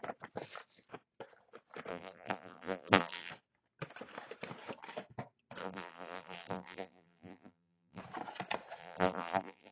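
Trading-card pack packaging being torn open and handled: crinkling wrapper and cardboard crackling in irregular bursts, with a sharp snap about three seconds in and two short pauses.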